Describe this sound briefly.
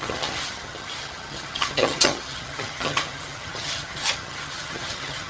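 Irregular light taps and scuffs of a paintbrush working oil paint on a stretched canvas on an easel.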